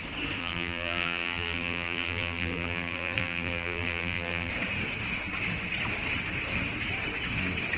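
A steady high hiss, with faint scattered clicks and shuffling from a litter of piglets suckling at a sow.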